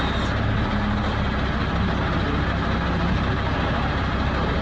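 Diesel engine of a HOWO 8x4 wrecker truck (336 hp) running steadily with a low, even rumble.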